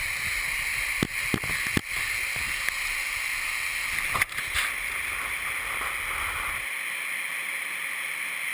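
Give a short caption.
Loud rushing and scraping of snow over a camera strapped beside an inflated avalanche airbag as it tumbles through moving snow, with many sharp knocks.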